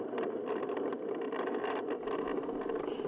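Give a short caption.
Small live-steam garden-railway locomotive running with its train: rapid rhythmic chuffing and clatter of wheels on the track, changing abruptly at cuts between camera positions.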